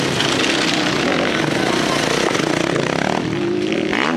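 Enduro dirt-bike engines revving hard, the pitch climbing and dropping repeatedly, with one sharp rev that rises and falls near the end.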